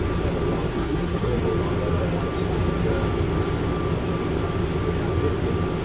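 Steady low rumble and hum of the ATL Plane Train automated people-mover car, heard from inside, with a thin steady tone over it.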